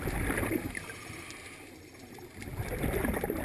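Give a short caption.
Scuba regulator exhalations underwater.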